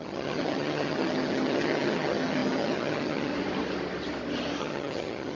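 Heavy engine-driven machinery running: a steady mechanical rumble that swells about half a second in and slowly fades.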